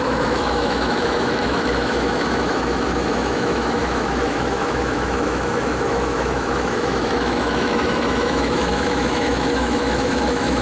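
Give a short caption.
DoAll drill press running steadily at its top speed of about 3,530 RPM while a number 76 drill bit in a pin vise drills through quarter-inch mild steel plate.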